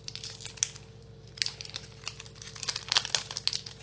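Plastic trading-card pack wrapper crinkling as hands pull it open, a few scattered crackles at first, then thicker, busier crinkling through the second half.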